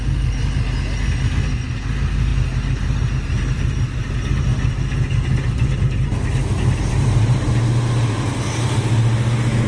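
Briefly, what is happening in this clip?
Engines of classic Mopar cars driving slowly past, a loud, steady low engine note with some revving. The sound changes abruptly a few times as one car gives way to the next.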